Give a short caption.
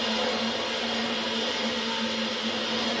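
Servo-motor-driven Craftsman 14-inch band saw with a 1/4-inch, 6-teeth-per-inch hook wood blade running at a motor speed of 1,000 RPM and cutting through a block of wood. It makes a steady whir with a constant hum.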